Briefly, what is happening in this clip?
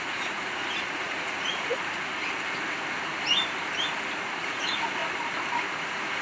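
Outdoor ambience.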